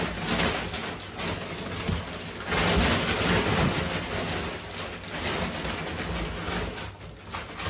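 Plastic-wrapped packs of sanitary towels and shopping bags being handled, rustling, with a knock as a pack is set down on a wooden table about three seconds in.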